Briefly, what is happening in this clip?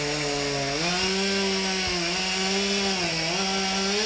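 Chainsaw cutting through a birch section.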